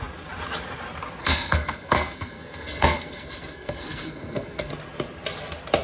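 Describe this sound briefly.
Hands pressing a painted wooden insert back into a counter's faceplate frame: a few sharp clicks and taps.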